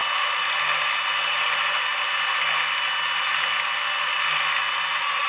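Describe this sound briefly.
A few scattered clicks and knocks.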